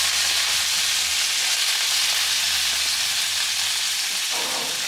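Fish frying in hot oil in a pan: a steady sizzle that swells briefly about two seconds in.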